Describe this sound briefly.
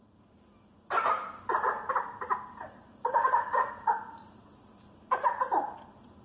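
A toddler's short breathy laughs and grunts in four bursts.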